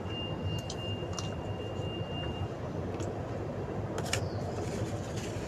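Steady low rumbling background noise with a faint high steady tone that stops about two and a half seconds in, and a few light clicks and taps as a plastic food tray and spoon are handled during eating.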